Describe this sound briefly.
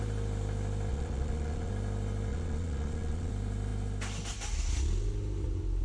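Toyota 86's flat-four engine at a steady fast idle just after a cold start.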